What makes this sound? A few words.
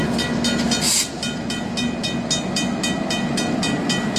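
freight train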